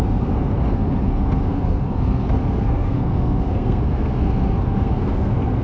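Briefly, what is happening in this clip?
Steady road noise of a car driving on the interstate: an even, unbroken low rumble of tyres and engine.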